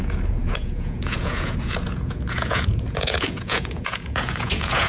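Shattered iPad touchscreen glass crackling and crunching as it is scraped and pried off the metal frame with a hand tool. It comes in irregular bursts with sharp clicks, loudest about three seconds in and again near the end.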